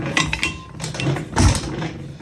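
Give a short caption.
Leg-split stretching machine being cranked by its hand wheel, the mechanism clicking and knocking irregularly.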